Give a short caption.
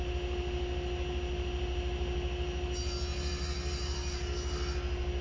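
Table saw running steadily with a constant hum, crosscutting cherry legs to length.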